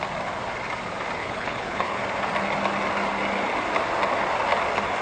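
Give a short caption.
Model railway coaches rolling along the track: a steady rumble of wheels on rail with a few faint clicks, growing gradually louder as the train passes.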